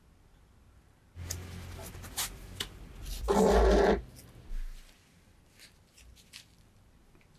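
Rusty bayonet in its scabbard handled and scraped against a tabletop: a rustling scrape that starts about one and a half seconds in and swells into a loud scrape with a dull thump about four seconds in, then a few light clicks.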